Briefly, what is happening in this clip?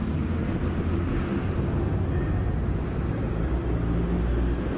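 Steady low background rumble with a continuous hiss over it, of the kind traffic or machinery makes.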